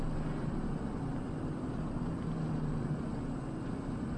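Steady road and engine noise of a car heard from inside its cabin as it slows from about 30 to 20 mph, with a low engine hum that fades about three seconds in.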